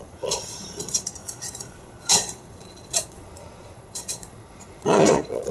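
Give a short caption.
Small scattered clicks and ticks of thin gold-coloured craft wire being wrapped around a ballpoint pen and twisted into loops by hand.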